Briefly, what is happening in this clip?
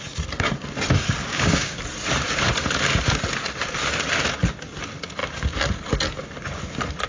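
A cardboard shipping box being handled and opened by hand: rustling and scraping of cardboard with scattered light knocks and clicks as the box is shifted.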